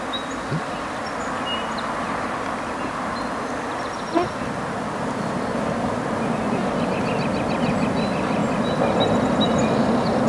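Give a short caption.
Outdoor ambience: a steady background noise with scattered short bird chirps and calls.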